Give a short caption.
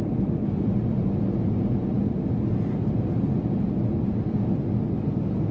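Boeing 737-800 on its landing roll, heard from inside the cabin.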